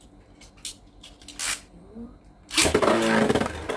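A few light plastic clicks, then about three seconds in a loud whirring rip of a Beyblade launcher, lasting about a second, as the spinning top is launched into a plastic stadium.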